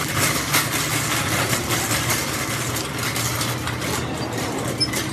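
Steady low hum of a shop's background noise, with a faint, regular patter of footsteps and handling noise from walking.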